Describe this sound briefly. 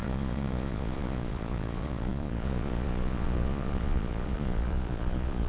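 Car driving in city traffic: steady engine hum and road rumble.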